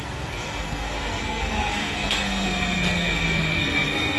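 Electric multiple unit pulling into the platform and slowing, its motor whine gliding slowly downward in pitch as it brakes. A single light click comes about two seconds in.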